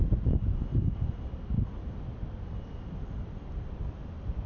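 Steady low rumble of city street noise, with a few louder low thumps between about half a second and one and a half seconds in.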